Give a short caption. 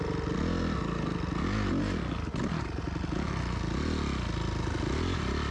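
Dirt bike engine running hard under load, its pitch climbing in repeated rising sweeps and dropping back as the rider accelerates and shifts through the gears.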